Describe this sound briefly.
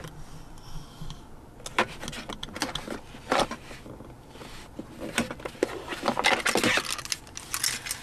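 A Honda key fob and its key ring clinking and rattling against the hard plastic storage tray under a car's center console as a hand picks them up, with scattered clicks and taps.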